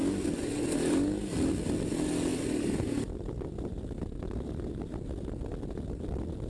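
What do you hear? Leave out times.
Honda V-twin dual-sport motorcycle being ridden on gravel roads.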